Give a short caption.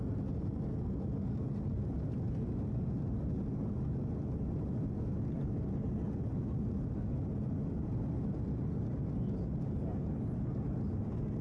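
Cabin noise inside an Airbus A340-600 airliner during its climb after takeoff: a steady, deep rumble of its four Rolls-Royce Trent engines and rushing air, unchanging throughout.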